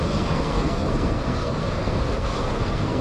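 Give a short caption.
Steady rushing hiss and rumble of a ski patrol rescue toboggan sliding over snow, with wind buffeting the microphone.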